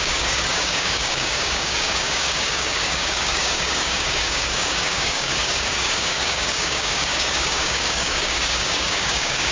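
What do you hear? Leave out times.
Steady rain falling, an even hiss.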